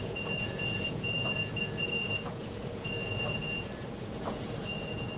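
Morse code (CW) signal from a ham radio receiver: a high-pitched beep keyed on and off in dots and dashes, including one long dash, with a fainter, lower-pitched second signal keyed alongside it.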